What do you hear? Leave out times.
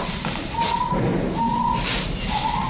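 Granulated sugar poured from a plastic bag into a glass jar, a soft hiss with a few small clicks.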